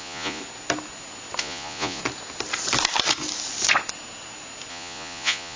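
Scattered light clicks and taps of hands handling small objects, with a quick run of sharp clicks and a short rustle about two and a half seconds in.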